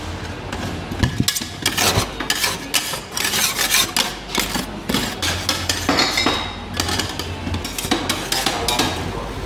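Two metal spatulas scraping, spreading and chopping rolled-ice-cream mixture on the frozen steel plate of an ice cream roll pan: irregular sharp clacks mixed with rasping scrapes.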